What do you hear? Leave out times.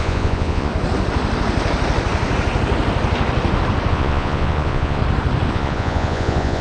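Small waves washing over the rocks, with wind buffeting the microphone in a fast, steady flutter.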